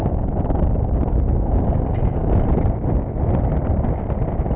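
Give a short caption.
Wind buffeting the microphone of a head-mounted camera high on a radio tower: a loud, continuous low rumble that swells and eases.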